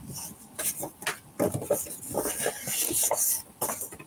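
Cardstock and paper being handled and slid across a craft mat: irregular rustles and light clicks, busiest about three seconds in.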